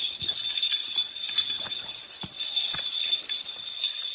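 An Orthodox censer swinging, its chains and small bells clinking in light, irregular knocks, over a faint steady high-pitched tone.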